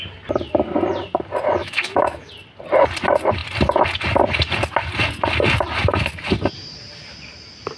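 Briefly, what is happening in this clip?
A stone muller grinding dried red chillies on a flat grinding stone (sil-batta).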